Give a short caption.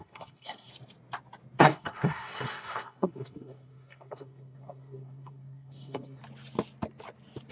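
Trading card box being opened by hand: scattered scrapes, clicks and crackling of shrink wrap and cardboard.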